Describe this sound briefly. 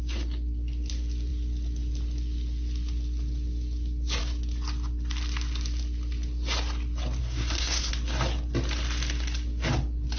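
Snow fizz slime being stretched, squished and pressed by hand, giving a run of crackling, tearing pops as the dense, rippy slime pulls apart. A steady low hum runs underneath.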